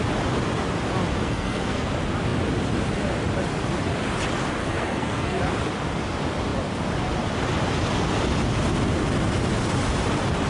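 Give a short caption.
Sea surf washing and breaking against a rocky shoreline in a steady rush, with wind buffeting the microphone.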